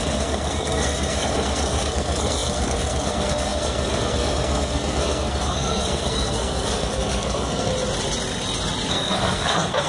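Diesel freight train passing at close range: the Great Lakes Central locomotive's engine running with a steady low drone under the noise of the cars rolling by. A few brief knocks about nine and a half seconds in.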